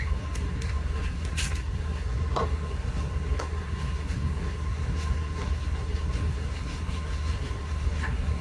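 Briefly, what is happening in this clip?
Sticky slime being kneaded and squeezed into a ball by hand, giving scattered small sticky clicks and squishes.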